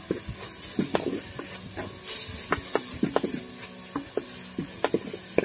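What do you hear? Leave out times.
Wooden spatula stirring and scraping onion-tomato masala in a clay pot, giving irregular knocks and scrapes against the pot wall over a steady sizzle of frying.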